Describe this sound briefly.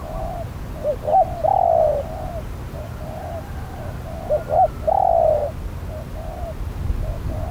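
Spotted doves cooing.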